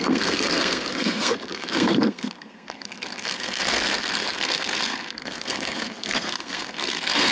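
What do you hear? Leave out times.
Thin clear plastic bag crinkling and rustling in irregular bursts as it is pulled off a cordless circular saw.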